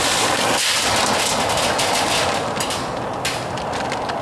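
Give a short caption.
Shelled corn pouring from a feed bag into a tripod deer feeder's barrel.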